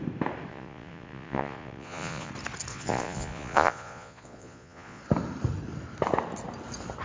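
Firecrackers and fireworks going off: a dozen or so sharp bangs at uneven intervals, some in quick clusters, the loudest a little past the middle.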